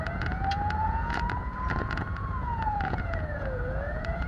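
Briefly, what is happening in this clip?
Fire engine siren wailing, heard from inside the cab.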